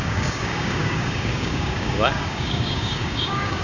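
Busy city-street traffic of motor scooters and cars moving through an intersection: a steady low rumble.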